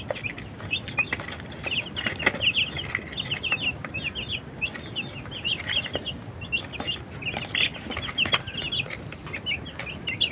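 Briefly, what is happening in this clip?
A group of young chicks peeping continually in short, high chirps while they feed, with light clicks of beaks pecking at the grain and the plastic feeder tray.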